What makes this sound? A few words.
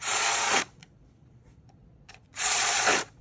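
ratchet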